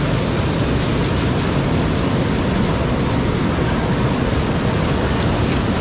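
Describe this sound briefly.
Loud, steady rushing of a monsoon-fed waterfall in full flow.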